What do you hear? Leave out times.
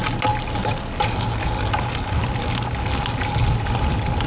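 Mountain bike being ridden, heard from a camera on the handlebars.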